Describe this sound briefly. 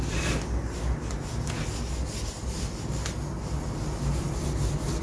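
Cloth wiping and rubbing oil into a sanded wooden lamp base: faint, irregular scrubbing strokes on the wood.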